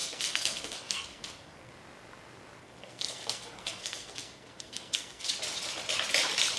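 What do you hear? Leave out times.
Claws of a Pomeranian and a ferret skittering and clicking rapidly on a hardwood floor as the two run about.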